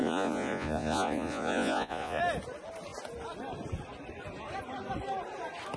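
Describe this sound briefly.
Several people's voices calling out at once, overlapping in a confused mix.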